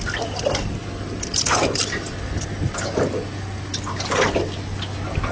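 Small water sounds: a few short splashes and drips about a second apart, over a low steady hum.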